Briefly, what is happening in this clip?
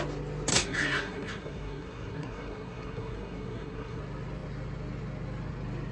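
A steady low machine hum fills the small room, with a few scattered light clicks and knocks.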